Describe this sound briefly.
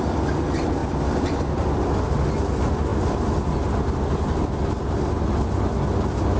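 Zetor tractor's diesel engine running steadily under way, heard from the cab with the rattle of the tractor and trailer on the road.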